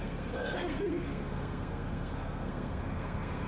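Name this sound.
bus engine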